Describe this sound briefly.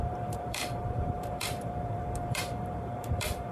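Small plastic clips clicking as they are pulled off mesh netting one at a time: about eight sharp clicks at irregular intervals, with a faint steady hum underneath.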